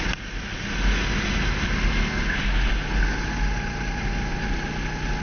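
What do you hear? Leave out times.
Go-kart engine heard onboard, its note rising and falling as the throttle opens and lifts, with wind rumbling on the microphone.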